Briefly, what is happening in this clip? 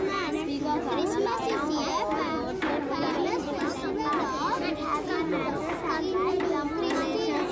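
Many children's voices talking and calling over one another, a steady busy babble of a crowd of children.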